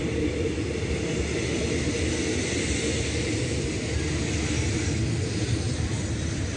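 Passenger carriages of an express train rolling past the platform as it pulls into the station: a steady low rumble of wheels on rail.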